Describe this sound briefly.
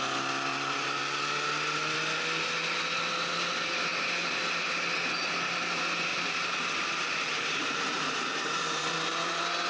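Motorcycle engine running at road speed, its pitch climbing and falling as the rider accelerates and eases off, over a steady rushing noise of wind and road.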